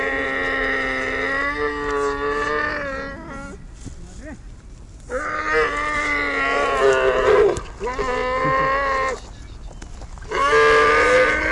Camels at Pushkar rec. by Sebcatlitter